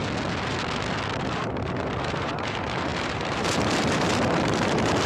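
Wind buffeting the microphone on a moving motorcycle, a steady rushing noise with road noise under it; it gets a little louder about three seconds in.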